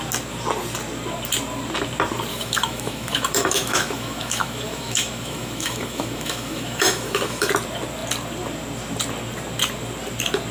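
Metal spoon clinking and scraping, with wet dripping and squishing as a vinegar-and-chili dressing is spooned over pig intestines; scattered light clicks, the sharpest about six and a half seconds in.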